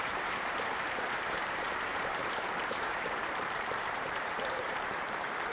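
Large audience applauding: steady, dense clapping.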